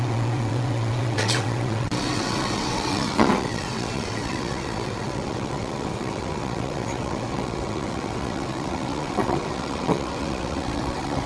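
Haas VF-2 vertical machining center running with a steady low hum that drops in level about two seconds in, a short hiss around then, and a few clicks and knocks near three and nine seconds in.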